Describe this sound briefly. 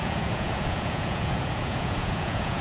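Ocean surf breaking and washing up a beach, a steady rush of noise, with wind rumbling on the microphone.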